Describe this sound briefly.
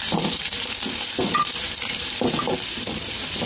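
Onions, garlic and ginger sizzling in hot oil in a metal kadai, stirred with a wooden spatula: a steady frying hiss with irregular scraping strokes of the spatula against the pan.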